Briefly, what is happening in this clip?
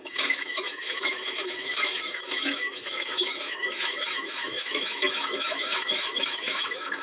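Wire whisk scraping and clinking quickly against a stainless steel saucepan, beating a butter-and-flour roux with milk into white sauce.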